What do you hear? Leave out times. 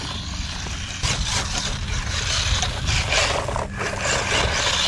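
Traxxas 1/16 Slash RC truck's brushed electric motor and drivetrain running as it drives off, its tyres brushing through dry grass.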